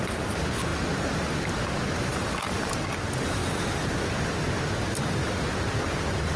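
Steady hiss with scattered small crackles from a wood campfire, and one louder sharp click about two and a half seconds in.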